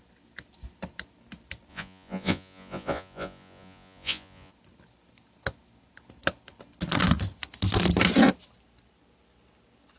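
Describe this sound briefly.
Handling noise from a phone and its USB cable being picked up and plugged into a computer: scattered light clicks and taps.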